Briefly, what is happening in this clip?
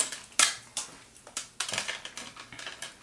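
Small hard objects clicking and knocking as things are picked up and set down on a bathroom counter, with a few sharper knocks.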